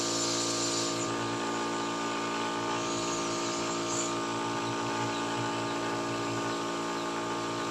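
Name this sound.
air compressor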